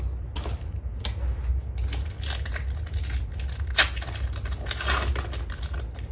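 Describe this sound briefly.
Foil wrapper of a Pokémon trading card booster pack being torn open and crinkled, with the cards inside handled: an irregular run of crisp tearing and rustling with a couple of sharp snaps.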